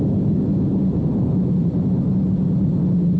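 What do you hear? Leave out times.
2006 Suzuki GSX-R1000's inline-four engine running at a steady cruise through a full carbon/titanium Yoshimura exhaust, its note shifting only slightly in pitch a few times, with heavy wind rush over the microphone.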